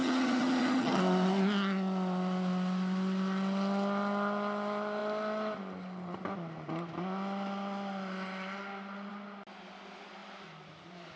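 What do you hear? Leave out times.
Rally cars driven hard on a special stage, engines held at high revs with the pitch rising, holding and dropping through gear changes and lifts. Several passes, each fading before the next car or cut comes in loud again.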